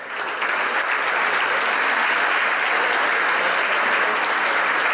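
Large audience applauding: steady, dense clapping that fills in just after the start and holds evenly throughout.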